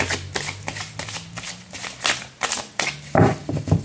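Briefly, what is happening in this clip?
A tarot deck being shuffled by hand: fast runs of papery card slaps and clicks.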